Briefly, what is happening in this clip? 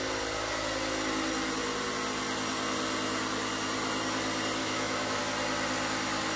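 Ryobi ONE+ cordless fogger running steadily as it sprays a fine mist of disinfectant. The motor noise is constant.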